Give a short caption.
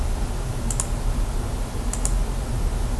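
Computer mouse clicking.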